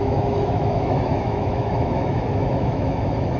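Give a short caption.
Canada Line SkyTrain car running through a tunnel, heard from inside the car.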